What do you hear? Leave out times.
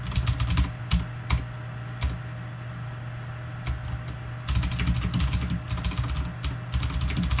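Typing on a computer keyboard in quick bursts of keystrokes with short pauses between them, over a steady low hum.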